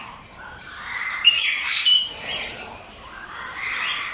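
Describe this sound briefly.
Captive parrots in an aviary squawking and calling: several loud, harsh squawks and gliding whistled calls.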